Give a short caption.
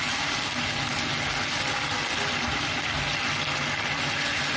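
Shrimp frying and sizzling in a yellow spice sauce in a nonstick frying pan, stirred with a spatula; a steady hiss.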